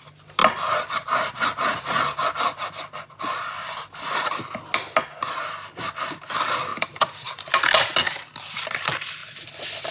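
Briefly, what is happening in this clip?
Cardstock being rubbed and handled, with long scraping strokes broken by many light clicks and taps.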